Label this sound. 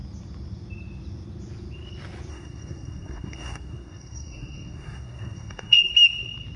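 whistle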